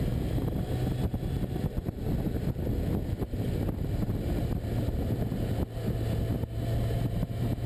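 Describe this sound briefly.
Motorcycle engine running while riding.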